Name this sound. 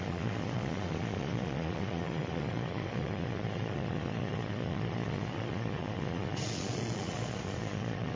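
truck engine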